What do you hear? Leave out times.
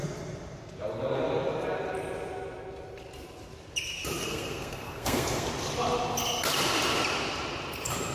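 Badminton play in a large echoing hall: rackets striking the shuttlecock in a string of sharp, irregular hits, with brief high squeaks of shoes on the court floor.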